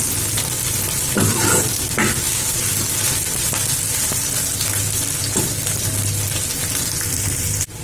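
Boiled potato cubes and onions sizzling in hot mustard oil in an aluminium kadhai while a steel ladle stirs them, scraping the pan a few times. The sizzle drops away abruptly near the end.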